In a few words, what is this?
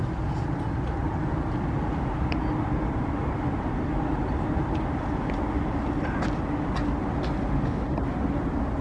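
engine rumble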